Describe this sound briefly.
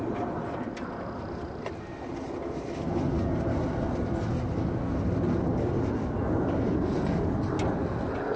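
Rustling and crumpling of a bulky fabric trailer cover being handled and shoved onto a trailer roof, with scattered small knocks and clicks from the aluminium stepladder.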